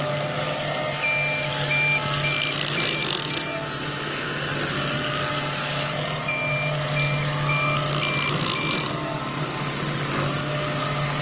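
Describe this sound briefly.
CAT 259D compact track loader's diesel engine running steadily as the machine drives back and forth on gravel, with its reverse alarm sounding in repeated runs of short, high beeps each time it backs up.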